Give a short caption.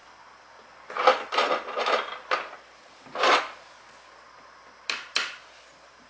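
Stationery handled on a desk while a journal page is made: a quick run of rustles and taps, another single one.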